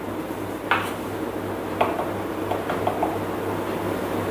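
A few quiet clicks and taps from handling a spice jar and teaspoon while measuring cinnamon into the Thermomix bowl: one about a second in, one about two seconds in, and a small cluster of ticks near three seconds, over a steady low hum.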